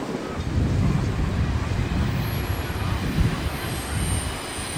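A steam-hauled train moving slowly past with a steady low rumble. From about halfway, a thin high wheel squeal creeps in and grows louder near the end.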